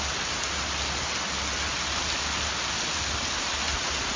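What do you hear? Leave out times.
Heavy rain pouring steadily onto roofs, ground and foliage as a dense, even hiss, with a few low rumbles swelling up and fading, about three of them.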